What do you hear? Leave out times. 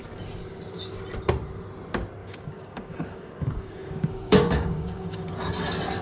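Oven handling: a few light knocks.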